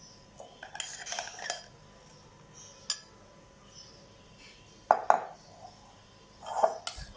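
Metal spoon clinking and scraping against a glass mug and glass bowl as thick whipped coffee is spooned onto iced milk: scattered taps and scrapes, the loudest about five seconds in.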